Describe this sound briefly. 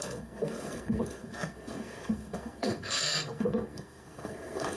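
Twist drill in a mini mill scraping and rubbing unevenly against the edge of an existing hole in a metal bar.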